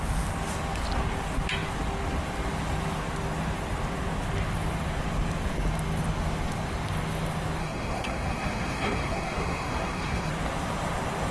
Papierweg, Amsterdam, Nederland - Wasted Sound ICL
Wasted Sound
‘‘With the wasted sounds it is discussable if the sound is useful or not. It might in most cases not be useful. But what we have to consider is that the sound is often a side product of a very useful thing, which proves again that you have to have waste to be productive.’’
Noord-Holland, Nederland, 6 November 2019